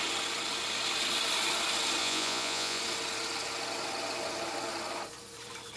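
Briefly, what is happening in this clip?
Oneway wood lathe starting up and spinning.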